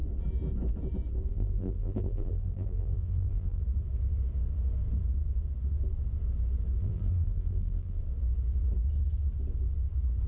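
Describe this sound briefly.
Steady low rumble of a moving Amtrak Superliner passenger car, heard from inside the car, with wheels on the track and occasional faint ticks.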